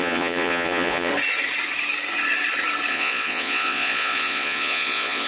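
Benchtop band saw running, then its blade cutting through the end of a wooden board from about a second in, a steady hiss over the motor.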